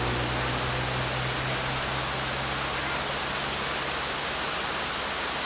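Waterfall cascading down rock ledges: a steady, even rush of falling water.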